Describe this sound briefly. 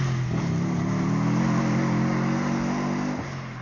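Subaru Impreza rally car's flat-four engine pulling hard away up a gravel forest stage, its note breaking at several gear changes and fading steadily with distance.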